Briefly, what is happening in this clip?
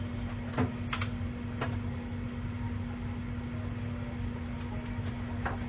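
A steady motor hum, even in pitch throughout.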